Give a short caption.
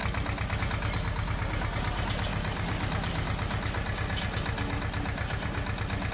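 Small SAME tractor's diesel engine running steadily as the tractor drives along a stony dirt road, its exhaust beating in a fast, even pulse.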